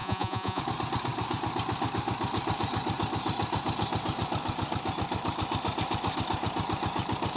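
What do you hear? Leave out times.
Two-wheel power tiller's single-cylinder diesel engine running steadily under load with an even, rapid chugging beat while it pulls through a flooded paddy field.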